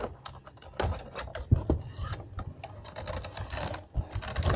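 Hands opening a cardboard display box and drawing out its plastic packaging: rustling and scraping with many sharp clicks and ticks.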